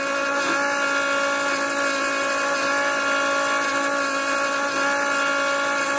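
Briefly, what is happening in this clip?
Small DC motor of a homemade juicer running steadily at full speed, a constant whine of several tones.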